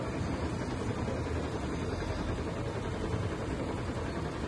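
Steady engine rumble from the machinery lowering a heavy load on steel cables, with no let-up.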